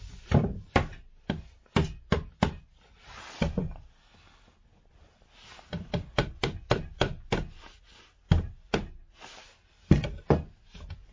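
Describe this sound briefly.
Mallet knocking a tight wooden tenon into its angled mortise: runs of sharp wood knocks.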